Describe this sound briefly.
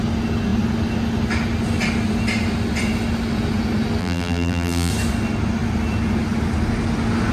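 Steady street-traffic noise with a constant low engine-like hum and rumble, and a few light clicks and ticks scattered through it.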